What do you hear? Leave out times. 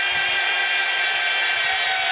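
Milwaukee M18 Fuel magnetic drill with a 1-1/16-inch annular cutter cutting steel plate. A few faint clicks come first.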